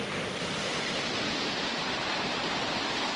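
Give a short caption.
Sea waves washing onto the shore, with wind buffeting the microphone.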